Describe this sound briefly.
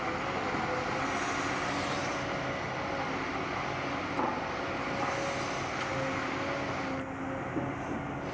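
Liebherr 946 crawler excavator's diesel engine and hydraulics working under load as it digs soil, with a whine that shifts in pitch. A few sharp knocks come through.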